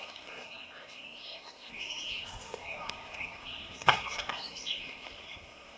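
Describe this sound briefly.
Songbirds chirping in the background while dry sticks click and knock as they are broken and stacked for a small campfire.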